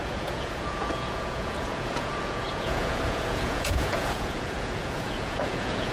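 Outdoor ambience: a steady rushing noise, a few sharp clicks with low thumps (the loudest about halfway through), and a faint thin whine that comes and goes.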